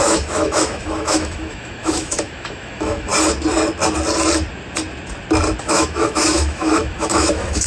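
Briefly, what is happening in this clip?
Drawknife peeling bark off a log in repeated short pulled strokes, the blade rasping and scraping along the wood, with brief pauses between runs of strokes.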